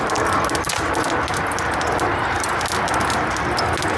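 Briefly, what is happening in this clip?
Maple wood fire burning in a smoker's steel firebox basket.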